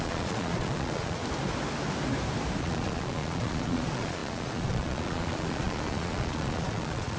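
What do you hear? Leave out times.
Steady loud hiss of a rain squall on a sailing catamaran: driving rain and wind, with white water rushing past the hull and a couple of sharp thumps.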